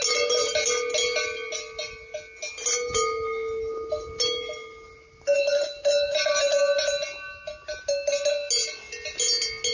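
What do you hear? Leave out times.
Cowbells on grazing cows clanking irregularly.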